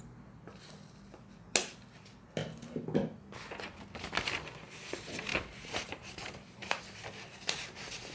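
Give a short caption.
Paper pattern rustling and crinkling as it is folded and handled, with scattered short snips of scissors cutting notches at the tuck marks.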